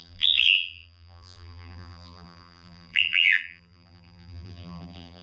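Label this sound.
bulbul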